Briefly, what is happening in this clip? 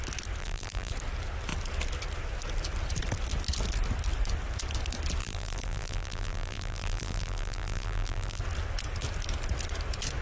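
Irregular small ticks and crackles of ice pellets striking the icy deck and camera during an ice storm, over a steady low rumble.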